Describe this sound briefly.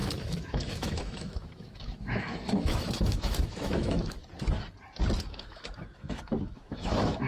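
A river hoop net with a catfish in it being hauled out of the water into an aluminum jon boat.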